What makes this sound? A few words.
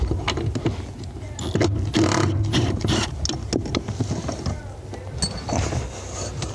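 impact driver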